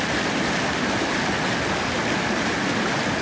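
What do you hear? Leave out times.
Steady rushing of the fast Klutina River, a continuous even wash of water noise.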